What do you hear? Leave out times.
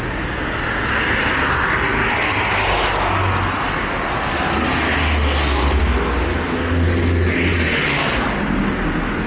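City street traffic.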